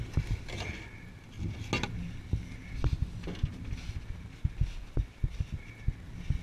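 Footsteps crunching through snow in an irregular walking rhythm, with a couple of sharper clicks.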